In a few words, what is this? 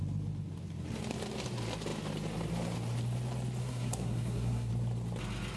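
car engine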